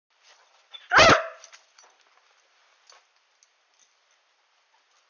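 A search dog barks once, loud and close, about a second in. Faint rustling and light clicks follow.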